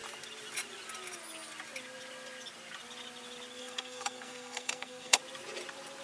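Small clicks and knocks of metal scooter-frame parts being handled and fitted by hand, with one sharp click about five seconds in, over a faint steady hum.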